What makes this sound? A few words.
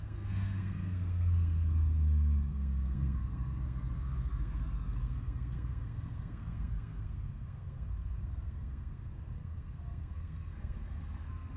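car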